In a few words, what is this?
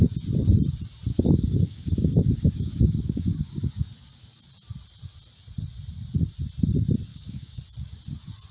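wind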